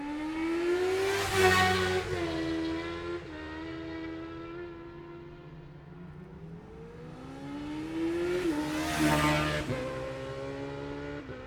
Jacksons Ln, Scarborough, UK - olivers mount road racing ... 2021 ...
bob smith spring cup ... classic superbikes qualifying ... dpa 4060s to MixPre3 ...